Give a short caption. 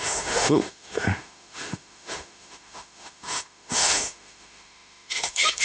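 Crunching on packed snow and ice.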